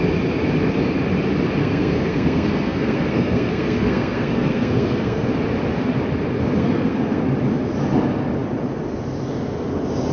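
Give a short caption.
Moscow Metro 81-775/776/777 train pulling out of the station and running past into the tunnel.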